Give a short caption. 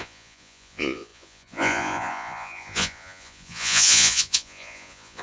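Handling knocks and a brief scraping rush as the amp is plugged in and moved.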